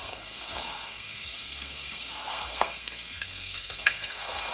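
VEX IQ robot's dual-motor intake running: its rubber-band rollers spin with a steady whirring rattle, with a few sharp clicks.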